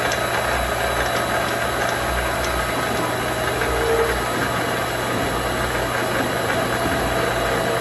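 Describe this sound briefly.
Vevor MX400 mini lathe running steadily, its motor and spindle giving an even hum, while a drill bit in the tailstock chuck bores into the spinning workpiece.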